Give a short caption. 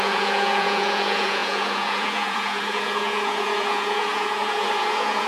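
Seibu 2000 series electric commuter train running, heard from inside the car: a steady traction-motor hum over wheel and rail noise, its pitch slowly rising as the train gathers speed.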